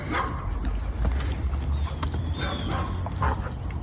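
Dogs playing rough, giving a few short barks and play noises.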